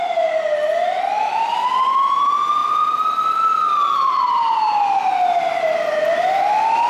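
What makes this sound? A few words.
fire engine siren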